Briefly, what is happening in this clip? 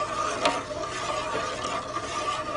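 A spoon stirring sugar water in a metal pot, scraping and rubbing against the bottom with a few sharp clinks on the pot. A steady hum runs underneath.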